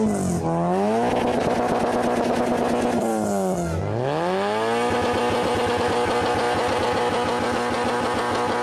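A rally car's engine being revved hard while the car is stuck on the roadside verge: the pitch swings up and down a few times, dips and climbs again about three seconds in, then holds at steady high revs.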